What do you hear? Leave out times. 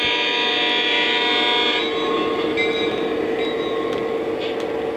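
Lionel Legacy GP20 O-gauge model locomotive running with its onboard diesel sound system.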